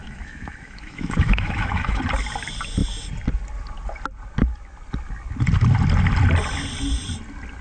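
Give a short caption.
A scuba diver breathing through a regulator, heard underwater.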